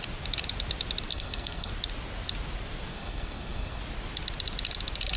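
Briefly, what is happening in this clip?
Battery-powered robotic clownfish toy ticking rapidly and evenly as its tail motor wags the tail, heard underwater.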